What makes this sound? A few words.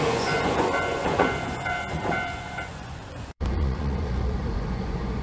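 level crossing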